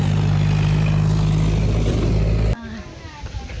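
Tractor engine running steadily with a loud, even low hum, cutting off abruptly about three-quarters of the way through.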